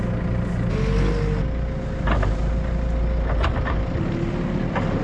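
Farm loader's diesel engine running while a round bale is lowered into a cattle ring feeder. The engine drone eases off about three and a half seconds in. Two short steady tones sound, one about half a second in and one near the end, along with a few knocks and rattles in the second half.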